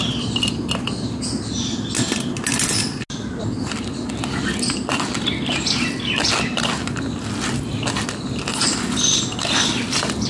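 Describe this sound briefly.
A hand mixing and mashing onion, chillies and roasted jackfruit seeds with oil on a ceramic plate: soft squishing and crunching, with several sharp clicks scattered through.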